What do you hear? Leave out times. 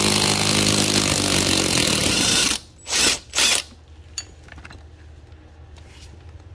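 Cordless power tool with a deep socket spinning a nut off the threaded end of a steering rack's inner tie rod.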